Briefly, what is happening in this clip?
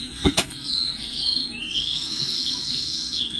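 Small birds chirping and calling over and over in short, quick notes.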